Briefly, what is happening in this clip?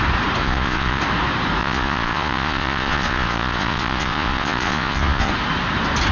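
Light rain with a steady wash of road traffic below, and many irregular sharp ticks of raindrops landing close by.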